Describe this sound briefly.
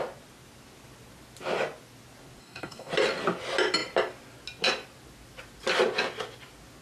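Plates and cutlery handled at a table: irregular clinks and scraping noises, with a few sharp clicks among them and short pauses between.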